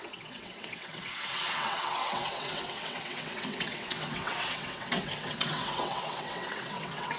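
Chicken curry cooking in a kadai, its liquid sizzling and bubbling in a steady hiss that grows louder about one and a half seconds in, with a sharp click about halfway through. The chicken is at the kosha stage, being braised down in its masala.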